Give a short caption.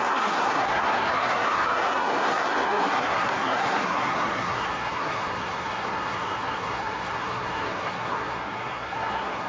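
Busy city road traffic.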